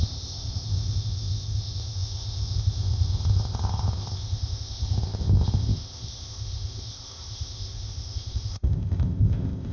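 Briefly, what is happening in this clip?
Outdoor ambience of a steady high insect drone over a low, uneven rumble.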